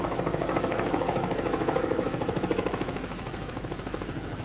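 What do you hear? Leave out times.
Helicopter lifting off and hovering just above the ground, its rotor chopping with a rapid, even beat over the turbine's run.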